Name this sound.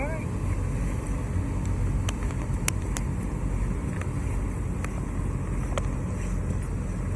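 rumble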